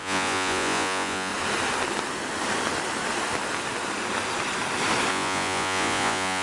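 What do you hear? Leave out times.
Rain falling, with many individual drops ticking sharply on an umbrella overhead.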